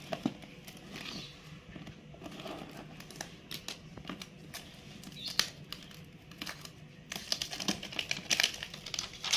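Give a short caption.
Scissors snipping and plastic shrink-wrap crinkling as the cellophane on a smartphone box is cut, in irregular clicks and rustles.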